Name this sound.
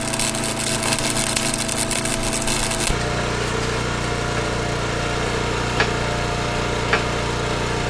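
arc welding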